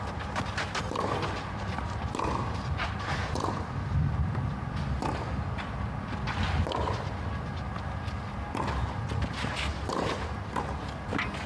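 Tennis rally on a clay court: a ball struck back and forth by rackets, about eight sharp hits spaced a second or two apart.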